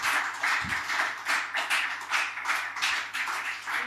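Small audience clapping, the separate claps distinct. Near the end a sustained violin note comes in under the applause.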